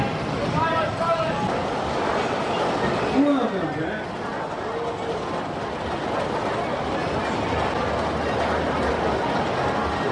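Wooden roller coaster train running on its track: a continuous rumbling roar, with people's voices heard over it.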